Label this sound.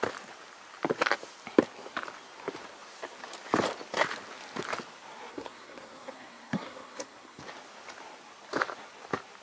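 footsteps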